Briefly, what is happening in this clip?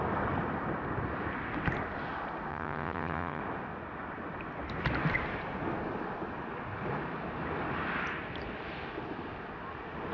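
Calm sea water lapping and sloshing against an action camera held at the waterline.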